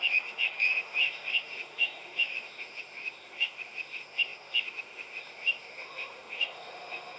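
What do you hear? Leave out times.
Night chorus of calling frogs and insects: a steady high trill.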